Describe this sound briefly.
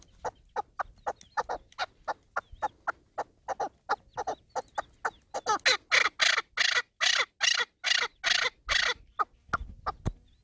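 Chukar partridge calling from a cage.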